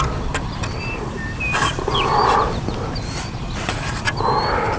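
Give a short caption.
A steel wrench working the hub retaining nut of a small horizontal wind turbine: scattered sharp metal clicks and taps.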